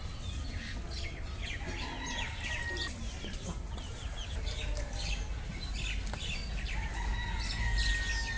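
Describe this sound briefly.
Domestic chickens clucking now and then, with many short, high chirps of small birds.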